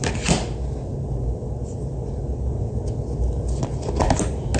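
Oracle cards handled during a flip-through: a sharp card tap or flick about half a second in and a few more near the end, over a low steady hum.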